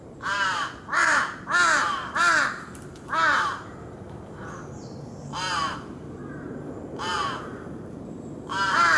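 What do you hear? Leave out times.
Large-billed crows (jungle crows), a parent and its fledgling, cawing: about fifteen short calls, each rising and falling in pitch, some in quick runs of two to four.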